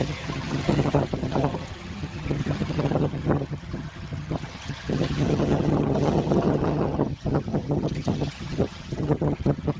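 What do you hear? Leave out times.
Wind buffeting the microphone in uneven gusts, with small waves washing up onto a sandy shore.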